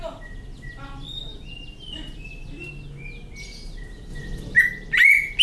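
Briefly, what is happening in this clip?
Caged male green leafbird (cucak ijo) singing in three loud bursts, each a fast string of sharp, repeated notes in the harsh, rapid-fire 'nembak' style, with soft scattered chirps between the bursts.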